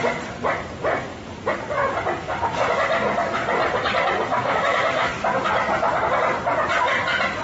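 Chukar partridges calling: rapid clucking 'chuk' notes, a few separate notes at first that thicken into a steady fast chatter from about three seconds in.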